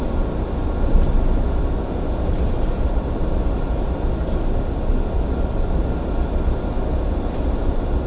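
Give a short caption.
Heavy truck driving at a steady pace: a continuous deep engine and road rumble that holds level, with no rise or fall in pitch.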